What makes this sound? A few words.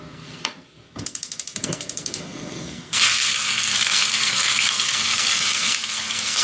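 frying food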